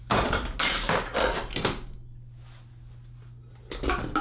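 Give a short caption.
A tabletop chain-reaction contraption (Rube Goldberg machine) running.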